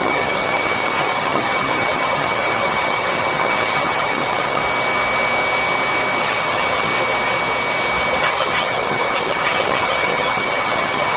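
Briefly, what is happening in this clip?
Electric pet grooming clippers running steadily, a constant motor whir with a thin high whine over a steady hiss, as they cut a Yorkshire terrier's coat.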